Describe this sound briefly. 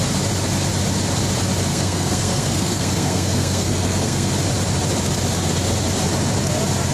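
Cessna 172's piston engine and propeller running steadily, heard from inside the cockpit with a rush of airflow noise on final approach.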